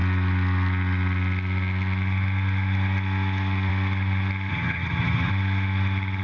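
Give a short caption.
Engine and propeller of an MX2 model aerobatic airplane, heard from a camera mounted on board.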